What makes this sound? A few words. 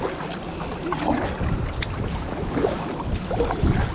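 wind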